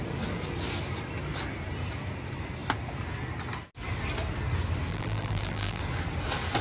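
Steady low rumble of street traffic and motorbike engines, with a few light clicks of plastic cups being handled on the cart. The sound drops out for an instant about three and a half seconds in.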